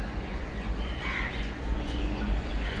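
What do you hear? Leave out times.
Birds calling.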